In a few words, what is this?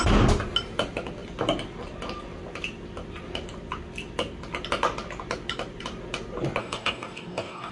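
spoon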